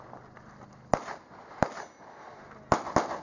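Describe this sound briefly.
Handgun shots fired rapidly, mostly in quick pairs of two, with short gaps between groups, over the course of a practical pistol stage.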